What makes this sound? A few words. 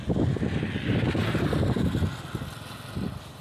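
wind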